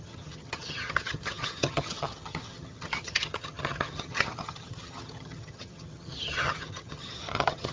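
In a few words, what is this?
book pages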